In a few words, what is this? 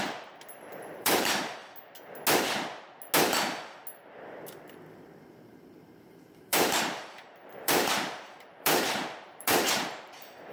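rifle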